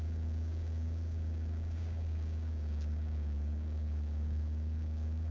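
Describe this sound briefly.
Nissan Patrol GR Y60's diesel engine heard from inside the cab while driving off-road.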